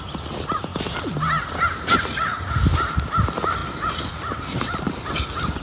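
A bird calling in a rapid series of short, even notes at one pitch, from about one and a half seconds in until near the end, with a few low thuds around the middle.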